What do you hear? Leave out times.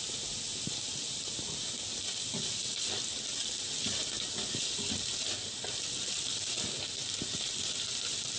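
Chopped onions frying in hot fat in a stainless steel pot, a steady sizzle with faint scattered crackles, as they are lightly browned.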